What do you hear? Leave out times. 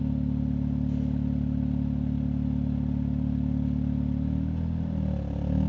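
Audi S3 8V's turbocharged 2.0-litre four-cylinder with an aftermarket cold air intake.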